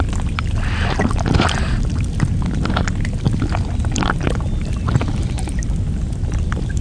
Bernières-sur-Seine, France - Blowing bank
On the Seine bank, there's a little hole in the ground. With waves, curiously the hole is blowing. It's like it were alive.
21 September 2016, 09:00